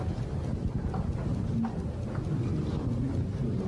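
Loud, steady rumbling noise that cuts in abruptly, with only a few faint, brief tones inside it.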